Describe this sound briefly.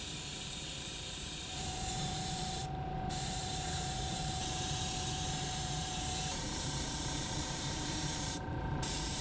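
Paint sprayer hissing steadily as primer is sprayed in long passes.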